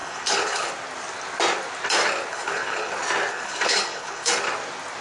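Slotted steel spatula stirring okra into simmering tamarind gravy in a steel pot, knocking sharply against the pot five times, with a faint steady hiss of the simmering gravy in between.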